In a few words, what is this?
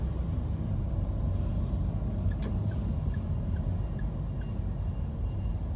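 car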